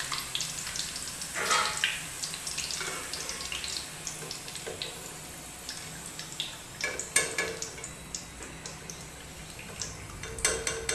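Hot cooking oil in a karahi sizzling softly while fried potato chips are lifted out on a slotted skimmer, with oil dripping back into the pan. Scattered sharp pops and clicks sound throughout, one louder one past the middle and a quick cluster near the end.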